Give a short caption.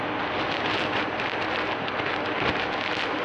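Plastic Lego bricks handled and pressed together close to the microphone: scattered light clicks and rubbing over a faint steady hiss.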